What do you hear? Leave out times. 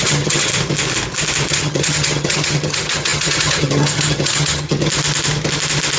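1929 Royal 10 manual typewriter being typed on fast: rapid, dense clacking of the typebars striking the platen.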